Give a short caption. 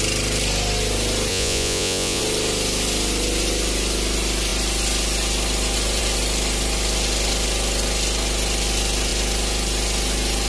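DEKES DH3800 gasoline generator engine running under a load of about 2,700–2,800 watts and not sounding good.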